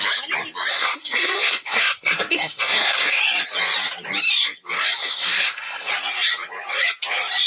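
Hungry piglets squealing and grunting in a rapid, unbroken run of overlapping calls, noisy because they want to be fed.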